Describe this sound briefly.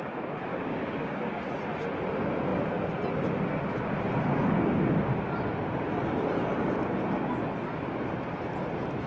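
Twin-engined Airbus A320 at takeoff thrust.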